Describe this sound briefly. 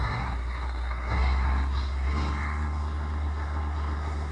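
Steady low engine hum of an idling vehicle.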